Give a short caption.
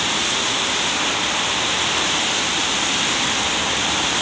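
Steady hiss of rain falling on wet pavement, mixed with the swish of traffic on the wet road.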